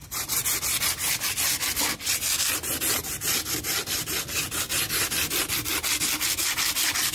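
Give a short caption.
Sandpaper rubbed by hand over the epoxy-coated wooden hull of a boat in quick, even back-and-forth strokes.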